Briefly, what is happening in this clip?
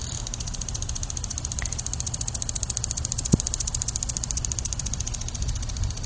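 Lawn sprinkler head spraying water.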